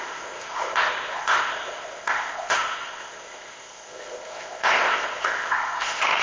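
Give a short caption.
Table tennis ball clicking off bats and the table.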